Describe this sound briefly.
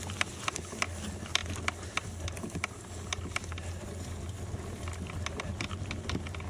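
Bicycle tyres rolling over a gravel road: a steady low rumble with frequent, irregular ticks and crackles of loose stones.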